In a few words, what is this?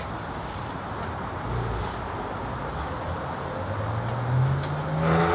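vehicle engine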